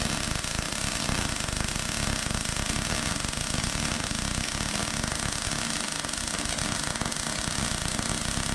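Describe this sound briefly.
Arc welding a plate onto a locomotive footplate: the arc crackles steadily for the whole stretch, a continuous dense sputter with no breaks.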